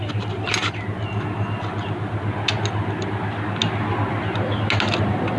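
Small sharp metal clicks and ticks from a pick and needle-nose pliers working a piston-pin circlip into its groove on a Yamaha Mio 125i piston, a clip that is hard to fit because it has no tab to grip. The clicks come singly and irregularly, the two loudest close together about five seconds in.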